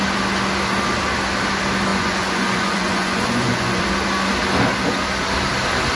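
Steady machine hum with a constant low tone and an even hiss, with a light knock about four and a half seconds in.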